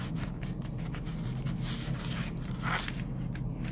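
Fingers rubbing and pressing copper foil tape down onto paper to seal the connection over an LED wire: quick, soft, scratchy rubbing strokes, with a slightly louder scrape about three seconds in.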